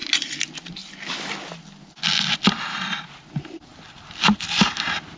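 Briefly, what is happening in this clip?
A small axe's blade slicing onion and tomato on a wooden cutting board: a run of short crisp cuts and knocks of the blade on the board, some in quick even runs, others single.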